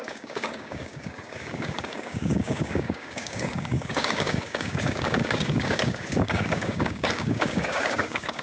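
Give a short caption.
Full-suspension mountain bike setting off down a dirt trail.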